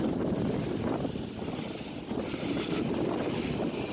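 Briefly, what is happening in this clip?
Street ambience: wind gusting on the microphone over road traffic.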